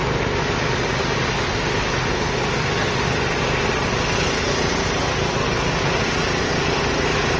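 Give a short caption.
Engines of heavy construction machinery running steadily.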